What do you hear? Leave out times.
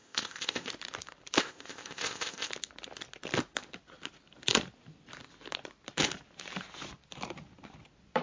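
Cardboard corn starch box being opened by hand: the flaps pulled back and the paper inner bag crinkling and tearing as it is worked and cut open with a knife, in a long run of irregular rustles and crackles.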